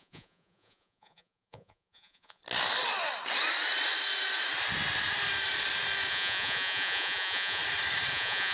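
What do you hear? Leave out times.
Handheld electric drill spinning a hone in the bore of a model steam engine cylinder.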